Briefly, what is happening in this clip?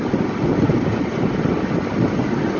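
Steady tyre and wind noise of a car driving along an open road.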